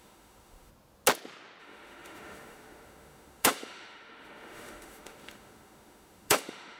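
AR-15 rifle fired three times, the shots about two and a half to three seconds apart, each a sharp crack followed by a fainter second crack and a short echo.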